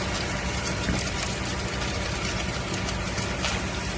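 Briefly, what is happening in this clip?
Caravans burning, with frequent crackles and pops, over the steady hum of an engine running.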